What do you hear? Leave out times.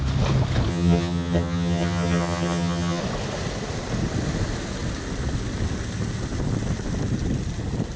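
Wind buffeting the microphone over the sea surging and splashing against a stone landing's steps.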